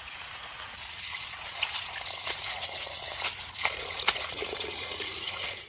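Steady rush of running or splashing water, with scattered clicks and taps in the second half. It cuts off suddenly near the end.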